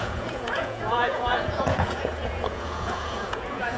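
Scattered shouting from players and spectators at a soccer game, with one sharp thud about two seconds in from a soccer ball being kicked.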